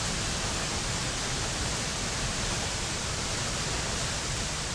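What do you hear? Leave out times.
River in flood rushing and churning down a cascade, a steady loud rush of water.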